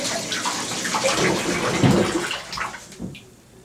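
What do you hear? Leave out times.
Water running from a bathtub faucet as a spoon is rinsed by hand under the stream.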